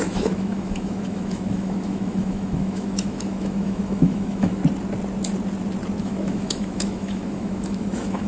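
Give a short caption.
Eating by hand: soft chewing and small wet mouth clicks, with fingers mixing rice on a plate, heard as scattered short clicks. A steady low hum runs underneath.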